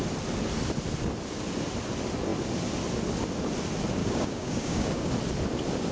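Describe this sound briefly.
Steady wind rumbling on the microphone from a ship's deck on the river: a loud, low rushing noise that never lets up.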